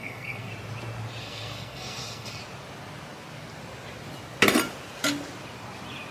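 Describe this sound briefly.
Outdoor chorus of chirping animals, short pulsed chirps repeating steadily over a low hum, broken by a few sharp knocks of plant pots being handled on a glass-topped table.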